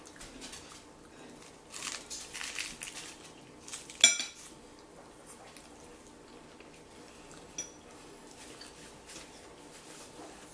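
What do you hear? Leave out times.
Eating at a table: chewing with scattered clinks of cutlery against dishes.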